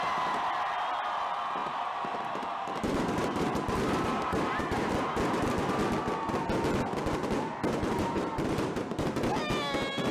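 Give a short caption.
A crowd shouting and cheering.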